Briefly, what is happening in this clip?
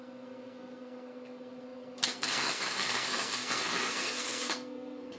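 Arc welding on a steel bracket.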